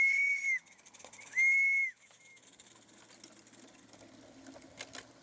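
Steam whistle on a Roundhouse 16mm-scale live-steam model of the Vale of Rheidol locomotive Llywelyn, giving two short high blasts about a second and a half apart and a faint brief toot just after.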